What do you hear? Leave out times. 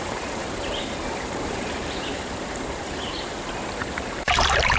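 Shallow creek running over stones: a steady trickling and splashing.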